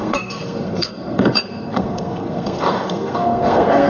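Chopsticks clinking against a ceramic bowl while picking out the last noodles: about five sharp, ringing clinks in the first two seconds, over a steady background hum.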